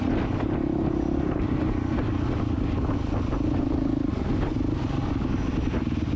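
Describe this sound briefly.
KTM four-stroke dirt bike engine running loud and continuous while being ridden, its note rising and falling with the throttle.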